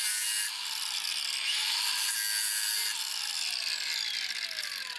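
A motor-driven machine whirring with a rasping, grinding texture. Its pitch dips and rises again about two seconds in, and it winds down in falling whines over the last couple of seconds.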